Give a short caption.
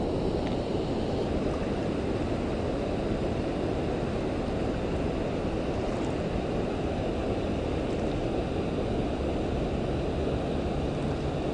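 Steady low rushing of wind and river water.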